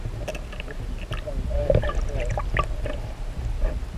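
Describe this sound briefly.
Muffled water gurgling and bubbling with light knocks and clicks, picked up by a camera held underwater.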